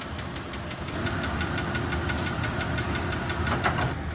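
A shop tool clicking rapidly and evenly, about eight clicks a second, with a steady whine that starts about a second in and stops near the end, over a constant low hum.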